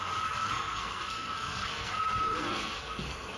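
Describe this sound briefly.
Battery-powered motorized Thomas toy engine running by itself around plastic track: a steady high-pitched motor whine with the rattle of its wheels on the plastic rails.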